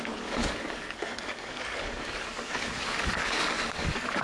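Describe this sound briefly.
Mountain bike ridden down rough, rocky singletrack: tyres on dirt and rock, with the bike rattling and knocking irregularly over the bumps.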